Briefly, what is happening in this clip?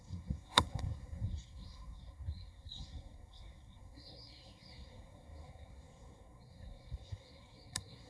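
Golf club striking a ball.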